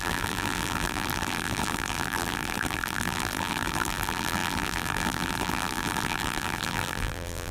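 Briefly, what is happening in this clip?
Thick tomato sauce bubbling and spitting as it simmers in a pot, a steady crackling hiss.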